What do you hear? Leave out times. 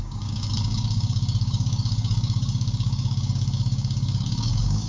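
Austin A90 Six's 2.6-litre BMC C-Series straight-six exhaust, heard at the twin tailpipes.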